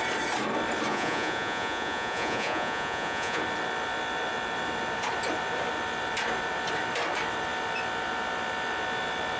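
Short metallic scrapes and knocks as a gas furnace's burner assembly is worked with a metal rod and a gloved hand, about eight of them spread through the first seven and a half seconds. They sit over a steady machine hum with several held tones.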